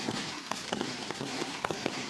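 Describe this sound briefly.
A multi-shot consumer firework cake firing a dense, continuous barrage of pops and crackles without a break.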